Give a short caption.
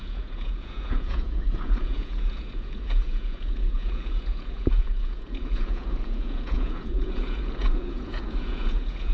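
Wind buffeting the microphone of a camera riding low on a stand-up paddleboard, a loud, continuous low rumble, over water sloshing and lapping against the board in choppy sea.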